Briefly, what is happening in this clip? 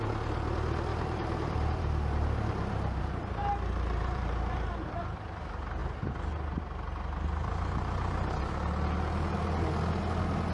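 Farm tractor engine running steadily as the tractor works a front dozer blade through loose soil, its low note rising and falling with the load and throttle.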